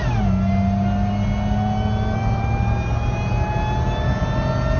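Supercharged Honda J35 3.5-litre V6 pulling hard under boost, heard from inside the cabin. Just after the start, an automatic upshift drops the engine note sharply, then the pitch climbs steadily again as the SUV accelerates.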